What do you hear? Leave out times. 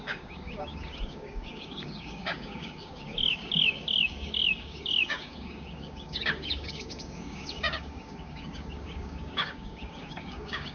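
Goslings peeping.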